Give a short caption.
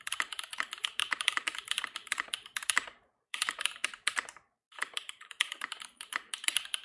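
Fast, continuous typing on an Iron 180 custom mechanical keyboard with lubed switches (UHMWPE stems, Milky Gateron top housings, Tangerine bottom housings), foam-dampened and with lubed screw-in stabilizers.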